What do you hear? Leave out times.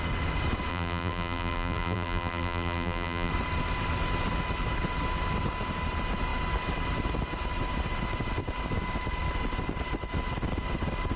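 HH-60 Black Hawk helicopter heard from inside its open cabin door.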